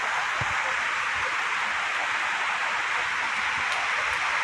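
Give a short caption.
Steady rain falling, an even hiss that holds at one level throughout.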